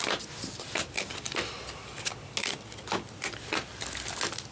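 A stack of glossy chromium basketball trading cards being flipped through by hand. Each card is slid off the pile with a short, crisp snap, about a dozen of them at an uneven pace.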